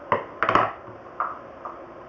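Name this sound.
scissors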